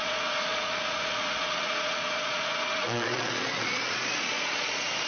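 DeWalt compound miter saw running and crosscutting cherry face-frame stock to length, with a dust-collection vacuum running on its hose: loud, steady machine noise. A little over halfway through, the pitch changes and a whine rises.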